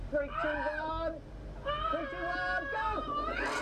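Men's voices talking and exclaiming inside a car over a low, steady engine hum, with a rising exclamation near the end.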